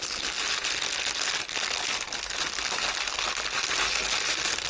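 Clear plastic bag crinkling and crackling as hands handle it and work through the small bags of diamond painting drills inside. It keeps up steadily with many small crackles, then dies down right at the end.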